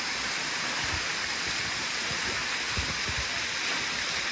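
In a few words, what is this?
water spray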